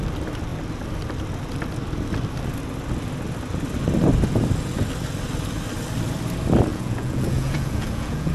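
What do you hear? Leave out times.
Wind rushing over the microphone on a moving bicycle, over a steady low rolling hum.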